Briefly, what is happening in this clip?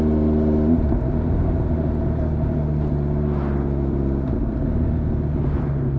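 Honda CB1300's inline-four engine running at steady revs while riding.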